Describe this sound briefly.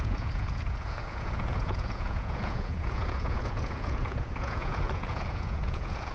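Wind buffeting the helmet camera's microphone over the constant rattle and crunch of a downhill mountain bike rolling fast over a rough, rocky trail: tyres on gravel and stone, with chain and frame clattering.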